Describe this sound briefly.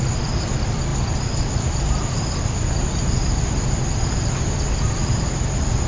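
Insects chirring steadily in a high, even band, with a fainter pulsing call a little lower, over a faint low rumble.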